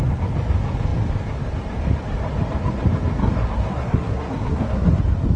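Express train running past at a distance: a low, steady rumble of the moving coaches that fades near the end.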